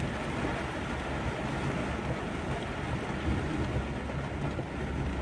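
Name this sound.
rain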